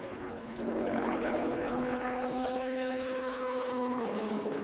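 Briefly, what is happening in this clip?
NASCAR Next Gen Chevrolet Camaro ZL1 race car's pushrod V8 at race speed. It revs up through the gears, its pitch climbing and dropping back at each shift, several times over.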